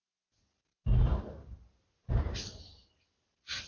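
A person sighing three times: once about a second in, again midway and once more, quieter, near the end. Each sigh starts suddenly and fades within about half a second.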